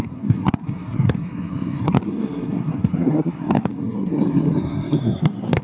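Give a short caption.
Fireworks display: a dense run of sharp bangs from bursting aerial shells over a steady rumble.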